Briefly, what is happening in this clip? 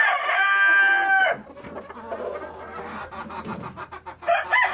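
Roosters crowing, with four loud crows.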